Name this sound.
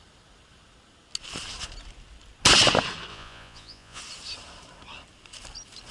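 shotgun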